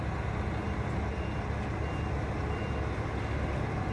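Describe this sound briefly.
Heavy tractor-trailer's diesel engine running at low revs as the rig reverses slowly.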